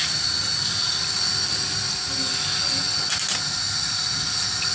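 A few quick light clicks of a metal utensil against the chicken-roasting tray, about three and a half seconds in, over a steady faint hiss.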